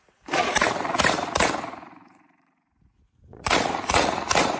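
Springfield Echelon 9mm pistol firing two quick strings of about four shots each, about two seconds apart, each string trailing off in a reverberating echo.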